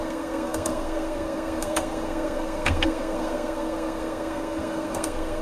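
A few faint computer mouse and keyboard clicks, some in quick pairs, over a steady faint hum: shortcut keys and mouse clicks while editing a 3D mesh.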